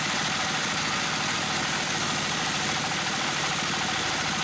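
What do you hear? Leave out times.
Band saw sawmill running while cutting a wangkal (Albizia procera) log, its drive making a steady mechanical drone with a hiss of cutting on top.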